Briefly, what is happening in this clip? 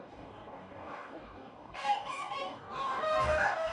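Aseel game roosters crowing.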